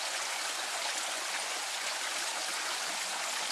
Salvinsac, La jonte
France, Lozere, River